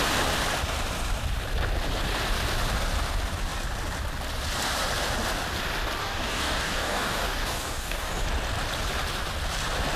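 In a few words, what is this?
microphone noise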